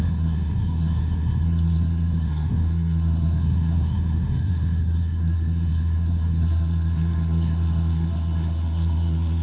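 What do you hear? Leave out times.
Bobcat mini track loader's engine running steadily and loudly while its root grapple works a tree stump, with a few short sharp clicks.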